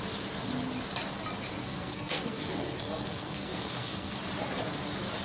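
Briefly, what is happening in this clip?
Pork and chicken sizzling steadily on a hot steel teppanyaki griddle, with a few sharp clicks of metal spatula, fork and knife against the steel plate.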